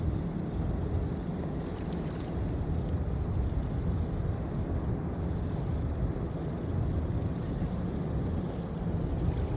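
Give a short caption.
Wind rumbling steadily on the microphone, with water washing against shoreline rocks, broken by a few sharp clicks.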